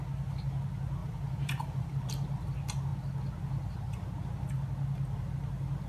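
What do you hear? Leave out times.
A man chewing a mouthful of tender lamb shank and mandi rice, with a few short sharp clicks, over a steady low hum.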